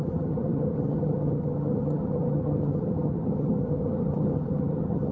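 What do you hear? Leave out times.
Cabin noise in an Airbus A321-231 with IAE V2500 engines, heard from a window seat by the wing on final approach. A steady rush of engine and airflow noise, with a steady mid-pitched tone running through it.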